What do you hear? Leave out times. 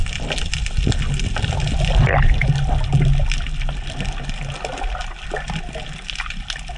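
Underwater ambience picked up by an action camera in its waterproof housing: muffled water movement with a low rumble that surges now and then.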